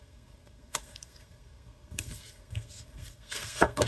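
Paper sticker sheets being handled: a few faint isolated clicks and taps, then a louder cluster of rustles and flaps near the end as the sheets are flipped over.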